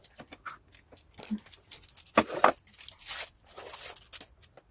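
Children slurping instant cup noodles, in several short noisy bursts, with small clicks of chopsticks in the paper cups.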